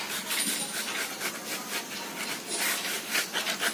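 Ballpoint pen scratching across a carpet in short, quick hatching strokes, faint and getting busier from about three seconds in.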